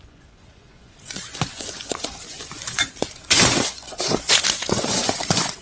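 After about a second of near silence, close rustling and crinkling with several sharp clicks and crackles, busiest in the second half.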